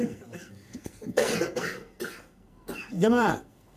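A man coughs between words: a short rough burst about a second in, with a brief spoken sound near the end.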